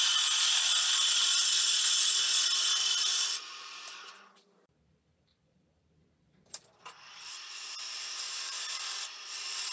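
Gouge cutting into a spinning Itín wood bowl blank on a wood lathe: a loud, steady hiss of shavings coming off. A little over a third of the way in the cutting stops abruptly, leaving a quiet stretch with a low rumble and a couple of sharp clicks. The cutting then starts again, growing louder toward the end.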